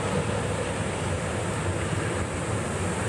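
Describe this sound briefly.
Airbus A330-202's twin GE CF6-80E1 turbofans at takeoff power: a steady, deep jet roar as the airliner rolls down the runway.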